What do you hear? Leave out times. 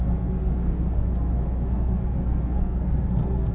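Heavy truck cruising at motorway speed, heard inside the cab: a steady diesel engine drone under even tyre and road noise.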